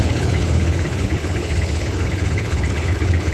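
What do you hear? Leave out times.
Jeepney's Isuzu 4DA1 diesel engine idling steadily, heard from inside the cabin.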